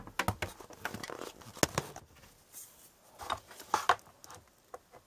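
Handling of a coiled power cord and its plug: scattered light clicks, knocks and rustles, the sharpest about two seconds in and a cluster of them near the end.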